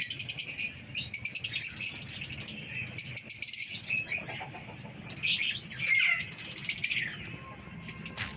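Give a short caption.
A large aviary flock of lovebirds (Fischer's and masked lovebirds) chattering together: a constant din of shrill, overlapping chirps and squeaks, with wings flapping.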